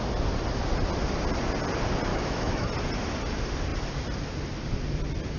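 Ocean surf breaking and washing up the beach, a steady rushing, with wind rumbling on the microphone.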